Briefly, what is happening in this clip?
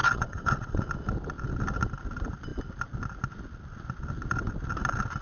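Mountain bike descending a rough dirt forest trail, heard from the rider's own bike: constant rattling and knocking of the bike over roots and bumps above a low rumble, with a steady high hum.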